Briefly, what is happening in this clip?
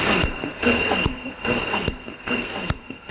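Live-recording audience noise dying away after laughter.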